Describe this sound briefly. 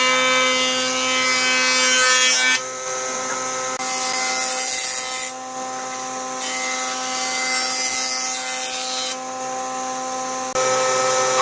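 Nisino thickness planer running with a steady, pitched hum.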